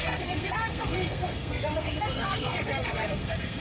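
Several voices talking over one another in a verbal argument in Marathi, over a steady low rumble of road traffic.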